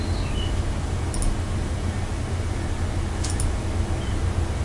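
Two computer mouse clicks about two seconds apart, each a quick double tick of button press and release, over a low steady hum.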